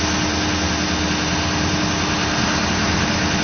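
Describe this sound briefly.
Engine of a 2006 Ford F550 bucket truck running steadily, driving the hydraulics while the ETI aerial boom is moved.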